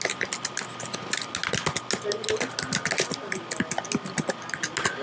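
Typing on a computer keyboard: quick, irregular key clicks in short runs with brief pauses between.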